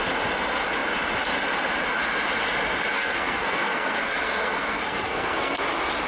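Loaded container freight train's wagons rolling away on the track: a steady rumble of wheels on rail with occasional clicks, growing slightly fainter near the end.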